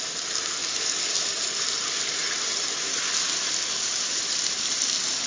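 Jalebi batter deep-frying in hot oil in a flat iron pan: a steady sizzle with a few faint crackles.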